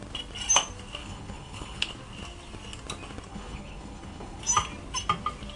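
A handful of light metallic clicks and clinks, spread out, from a curling iron being handled while curling hair; the loudest comes about half a second in, and several come close together near the end.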